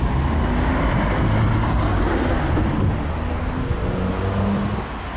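Moving street footage heard through an action camera's built-in microphone: a steady rumble of wind and road noise with a faint wavering hum. It cuts in abruptly just after the start and eases slightly near the end.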